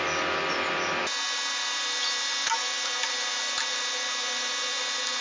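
A few short clicks and taps as bamboo skewers and a plastic tube are handled and tied together, with one sharp click about two and a half seconds in, over a steady background hum.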